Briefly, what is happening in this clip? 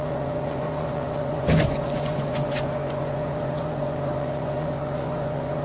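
Kitten batting a rubber balloon: a few dull thumps.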